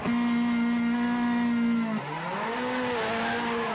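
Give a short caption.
A Ford Fiesta rallycross car's turbocharged four-cylinder engine is revved hard, its pitch rising and falling over and over as the car drifts in circles, with tyre squeal. The sound jumps abruptly several times, where the footage is cut.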